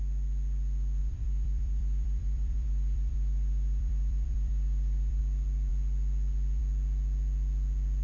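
Steady low electrical hum: a few low tones held without change throughout, with a faint thin high tone above them.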